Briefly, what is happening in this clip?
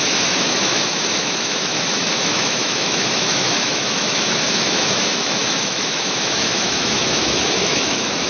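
Hailstorm: hail and heavy rain falling, a steady, dense hiss without a break.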